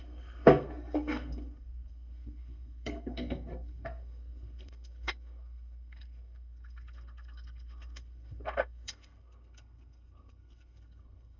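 Flat black metal stand legs and a large hex bolt handled on a desk: scattered clicks and knocks of metal on metal and on the tabletop, the sharpest about half a second in. Light scraping as the bolt is turned in by hand.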